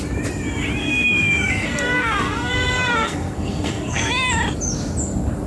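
Domestic cat meowing three times: a drawn-out call that slides slightly down in pitch, a longer one that dips and rises again, then a short arched meow about three and a half seconds in.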